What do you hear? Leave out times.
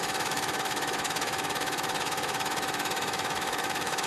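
Old film projector running with a steady mechanical whir and hum and a few faint ticks, the kind of sound laid under silent-movie footage.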